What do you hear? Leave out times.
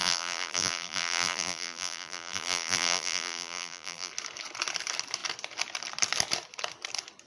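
Plastic biscuit wrapper crinkling and crackling as it is handled and opened by hand.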